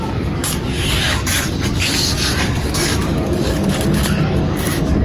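Light rustling and crinkling of a paper kite and tape being handled as small pieces of tape are stuck onto the kite, in several short scattered scrapes over a steady low background rumble.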